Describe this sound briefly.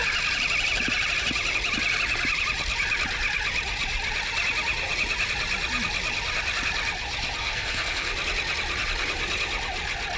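Spinning reel on a feeder rod being cranked steadily, its gears whirring as a hooked fish is wound in; the sound slowly gets quieter.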